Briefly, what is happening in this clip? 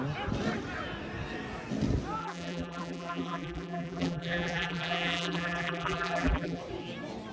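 Players and spectators shouting and calling out over one another at a live football match, with a couple of dull thuds.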